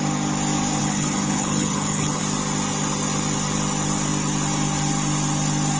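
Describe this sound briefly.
A bench grinder's electric motor runs steadily, spinning a felt polishing wheel charged with abrasive paste.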